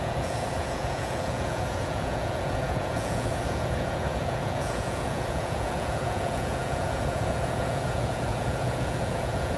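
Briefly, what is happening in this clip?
Ford F-150 pickup's engine idling steadily, heard close up in the engine bay, with the hiss of suction at an open four-wheel-drive vacuum hose as a hand moves over it. Vacuum is reaching this point, so the vacuum lines and reservoir are good up to here.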